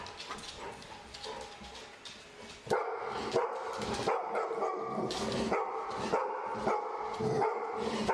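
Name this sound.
dog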